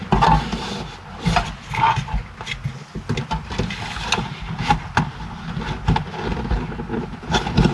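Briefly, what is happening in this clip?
Hands handling and clipping plastic interior trim around a rearview mirror: a long run of irregular plastic clicks, taps and rubbing.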